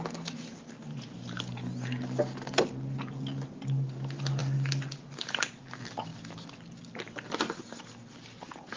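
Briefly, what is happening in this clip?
Close-miked gum chewing: a steady run of small wet clicks and smacks, with the soft rustle of sticker sheets being handled.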